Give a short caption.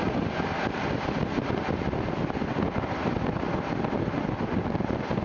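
Inside a TH3501 diesel railcar running between stations: a steady, unbroken rumble of the diesel engine and wheels on the rails, with a faint high whine held throughout.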